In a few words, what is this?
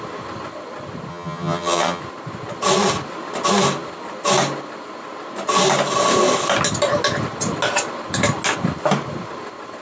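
sewing machine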